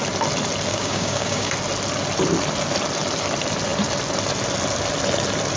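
Chicken and vegetables in a thin, watery sauce sizzling and simmering in a pan: a steady hiss, with a few light clicks of the plastic spoon against the pan near the start. A faint steady hum runs underneath.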